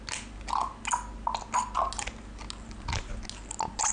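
Glass dropper bottle of serum handled close to the microphone: irregular taps, clicks and small glassy clinks from the bottle and its dropper cap, loudest just before the end.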